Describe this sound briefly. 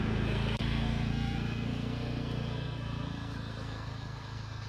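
Small motor scooter engine running as it rides along the path, loudest early on and slowly fading as it moves away.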